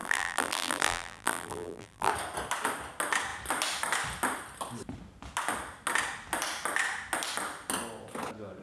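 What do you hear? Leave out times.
Table tennis rally: a plastic ball pocking quickly back and forth off the bats and the table, one bat faced with Hallmark Illusion SP short-pips rubber. The clicks run steadily.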